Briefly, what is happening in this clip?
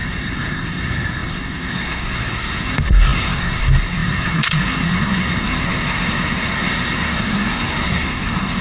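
Can-Am Outlander ATV engine running at low trail speed, its pitch rising and falling slightly as the throttle changes. A handful of short, sharp knocks sound over it.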